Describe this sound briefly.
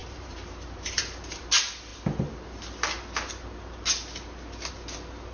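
Painter's tape being pulled off the roll and torn into strips: a series of short, sharp rips in irregular clusters.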